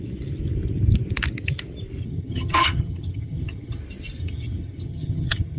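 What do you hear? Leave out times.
Scattered sharp clicks and rustles of hands working a crab free of a fine nylon gill net.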